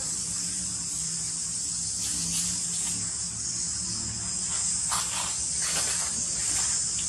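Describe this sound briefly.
Steady, high-pitched insect chorus, with a faint low hum beneath it.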